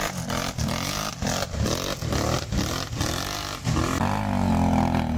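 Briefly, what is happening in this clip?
Can-Am ATV engines revving hard on a steep dirt climb.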